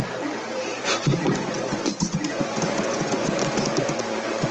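Scattered clicks and taps of keys being pressed on a laptop keyboard, over a faint steady hum.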